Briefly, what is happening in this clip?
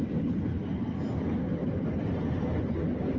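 Container wagons of a long intermodal freight train rolling past close by: a loud, steady noise of steel wheels running on the rails.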